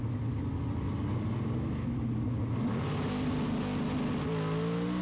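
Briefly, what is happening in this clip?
Pro Stock drag car's V8 engine heard from inside the cockpit.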